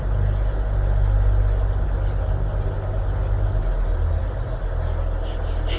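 A steady deep rumble, like a low drone or distant engine, with a faint hiss over it; its low tones shift slightly every second or so.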